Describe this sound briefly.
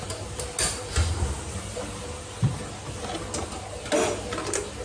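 A few sharp knocks and clicks from kitchen things being handled on a counter.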